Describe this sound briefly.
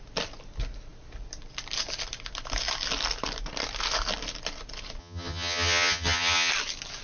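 Foil trading-card pack wrappers crinkling and tearing open in repeated bursts as packs are opened by hand.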